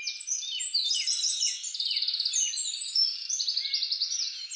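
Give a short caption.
Birds chirping and singing.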